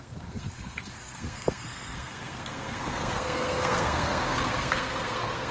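A road vehicle passing close by, its engine and tyre noise swelling to a peak about three and a half seconds in and then fading. Gusty wind buffets the microphone throughout.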